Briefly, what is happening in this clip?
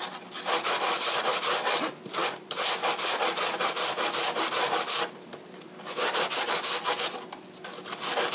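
Peeled apple being grated by hand on a stainless steel box grater.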